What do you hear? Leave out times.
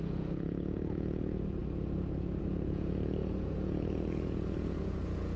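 Motorcycle engine running under way at a steady pace.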